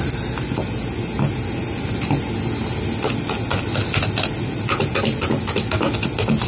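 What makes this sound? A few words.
fingernails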